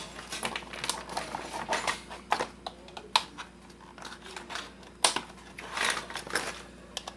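Plastic hair dryer housing being pried apart with a small screwdriver: irregular clicks, taps and knocks of plastic and metal, with faint creaking between them.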